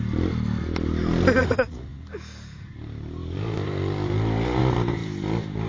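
Orion X-125 pit bike's small single-cylinder engine running and revving up and down as it rides around. It is loud at first, drops off, swells again about four and a half seconds in, then fades.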